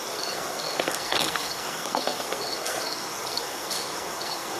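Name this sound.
cricket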